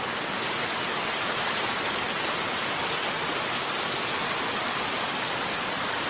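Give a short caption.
Creek water rushing over rocks below a waterfall: a steady, loud, even rush with no breaks.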